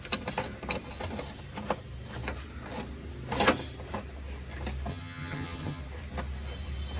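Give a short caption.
A screwdriver driving a screw through a metal mounting bracket into a car's rear side panel.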